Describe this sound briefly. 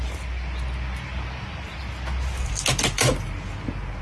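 Scattered light knocks and clicks of a plastic wall panel being handled and pressed into its edge trim.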